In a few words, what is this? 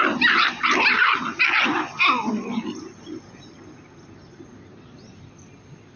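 puppy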